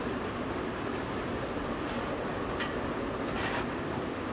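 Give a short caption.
Steam locomotive 464.202 running, heard from inside its cab: a steady loud rumble of the engine and wheels on the track, with two brief hisses and a few short knocks.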